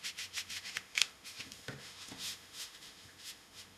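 A tarot deck being shuffled and handled: a quick run of soft papery clicks for about a second and a half, then a few scattered ones.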